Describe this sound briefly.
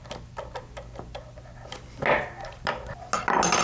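Small aluminum robot-kit parts (a side mount, screws, washers and a beam bracket) clicking and clinking as they are handled and fitted together, with light knocks against a wooden bench.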